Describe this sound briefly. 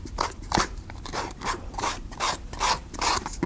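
400-grit wet-or-dry sandpaper rubbed by hand along the edge of a stitched leather holster in rapid back-and-forth strokes.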